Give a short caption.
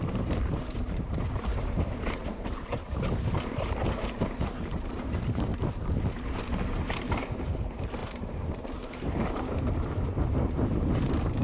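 Mountain bike riding a sandy dirt trail at speed: wind buffeting the microphone and the tyres rumbling over the ground, with scattered knocks and rattles from the bike over bumps.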